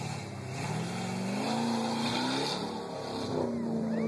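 Chevy Blazer's engine revving under load as the truck pushes through deep, sticky creek mud: the revs climb about half a second in and hold, ease off briefly near three seconds, then rise again.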